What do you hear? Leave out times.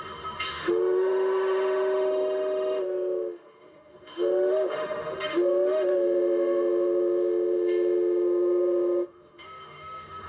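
Southern Railway 4501, a Baldwin-built 2-8-2 steam locomotive, blowing its steam whistle, a chord of several notes, in three blasts: a short one, a longer one, and a long final one.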